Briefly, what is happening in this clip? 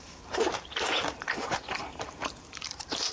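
A person eating curry and rice close to the microphone: chewing and crunching bites, with many short clicks scattered through.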